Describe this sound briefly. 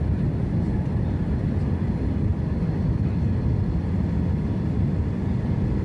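Steady low rumble of engine and airflow noise heard inside the cabin of an Airbus A321 airliner during final approach and landing, with a faint steady whine above it.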